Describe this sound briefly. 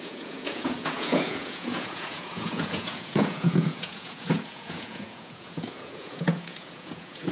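Mice scurrying on straw bedding in a plastic pet carrier: faint rustling and scratching, broken by scattered sharp knocks against the plastic.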